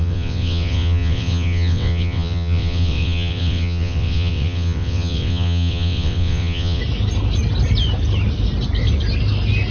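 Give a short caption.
Many small birds chirping and calling in quick short notes, over a steady low hum.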